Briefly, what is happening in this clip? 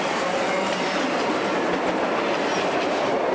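Freight cars of a Union Pacific manifest train rolling past close by: a loud, steady rumble and rattle of steel wheels on the rails.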